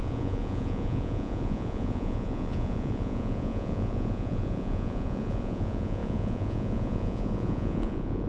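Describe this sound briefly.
Boeing 787-8 Dreamliner cabin noise in flight: a steady, even rumble of the engines and airflow, heard from inside the passenger cabin.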